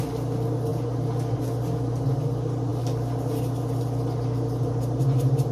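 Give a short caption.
Steady electrical hum of a kitchen appliance motor.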